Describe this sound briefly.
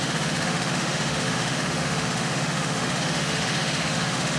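Light helicopter's engine and rotor running.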